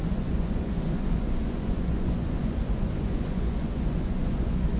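Marker writing on a lightboard's glass: a string of short, faint squeaky strokes, one after another, over a low room hum.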